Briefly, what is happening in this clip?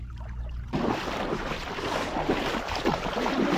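Shallow seawater sloshing and splashing around wading legs, with a low wind rumble on the microphone.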